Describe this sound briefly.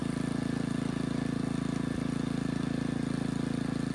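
Small gasoline engine of a Yard Machines 8-ton compact log splitter running steadily with an even hum.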